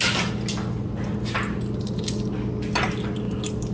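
Shell being peeled off a cooled hard-boiled egg by hand: a sharp crackle just after the start, then a few small, scattered crackles and squishes as the shell and membrane come away easily.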